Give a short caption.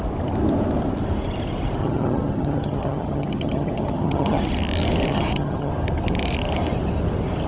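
Spinning reel being cranked to reel in line under a bent rod, its gears ticking softly, over steady wind and water lapping on rocks.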